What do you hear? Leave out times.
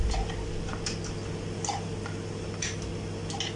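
Silicone pastry brush dabbing syrup onto a sponge cake layer and tapping against a plastic jug: scattered small soft clicks and taps.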